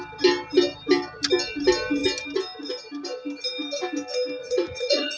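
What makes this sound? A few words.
cowbell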